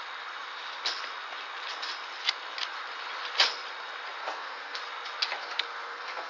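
Scattered light clicks and knocks, about seven, the loudest a little past the middle, as a small monkey clambers about its wire-mesh cage and padded tube; under them a steady hiss.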